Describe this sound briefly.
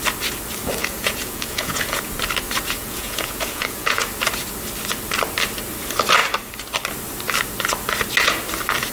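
A deck of tarot cards being shuffled by hand: cards sliding and slapping against each other in irregular soft clicks and swishes.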